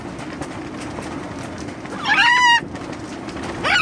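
A pet parrot calling twice, two loud squawks of about half a second each, the second rising in pitch, over a steady background rush.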